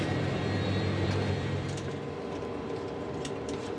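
Steady machinery hum of the International Space Station's cabin ventilation fans and equipment. A strong low hum gives way to a lighter, higher-pitched hum a little over halfway through, with a few faint clicks.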